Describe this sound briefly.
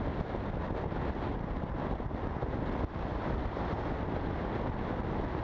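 Steady rush of wind buffeting a helmet-mounted camera on a Yamaha XT660Z Ténéré motorcycle riding at speed, with the bike's single-cylinder engine running under the wind noise.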